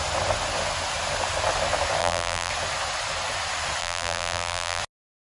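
Waterfall white water rushing steadily over rock, a dense even hiss of falling water. It cuts off abruptly about four and a half seconds in to silence.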